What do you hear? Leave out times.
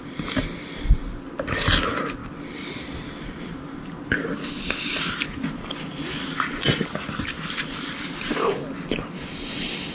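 Metal spoon and fork clicking and scraping against a ceramic bowl as melted chocolate is stirred and apple slices are dipped, in scattered sharp taps.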